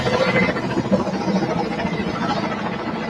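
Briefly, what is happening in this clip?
Outdoor ambience of vehicle engines running and passing traffic, a steady noisy rumble with some faint distant voices.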